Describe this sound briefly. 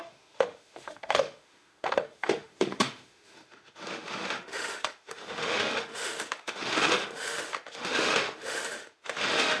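Sliced garlic scraped and knocked off a wooden cutting board into a plastic chopper bowl.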